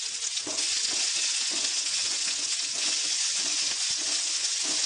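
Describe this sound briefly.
Sliced onions sizzling loudly and steadily in hot coconut oil in a metal kadai as they are stirred with a spoon.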